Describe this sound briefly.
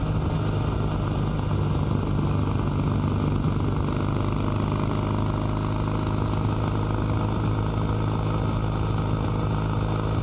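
Kawasaki W800 CAFE's air-cooled 360° vertical-twin engine and exhaust running at a steady cruise on the road, heard close to the bike with wind and road noise.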